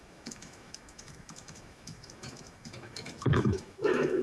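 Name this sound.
keyboard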